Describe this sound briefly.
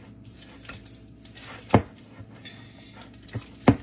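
A spatula stirring a thick cream cheese and shredded chicken mixture in a glass mixing bowl: soft scraping and squishing, with a few sharp knocks of the utensil against the bowl.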